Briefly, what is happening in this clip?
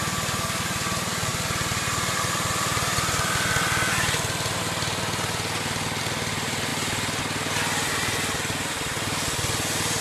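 Small gasoline engine of a portable band sawmill running steadily.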